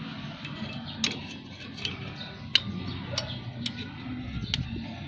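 Sharp metallic clicks, about six of them at irregular intervals, as needle-nose pliers press a drum-brake shoe hold-down spring and its retainer onto the pin.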